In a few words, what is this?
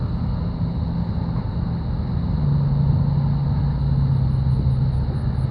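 motor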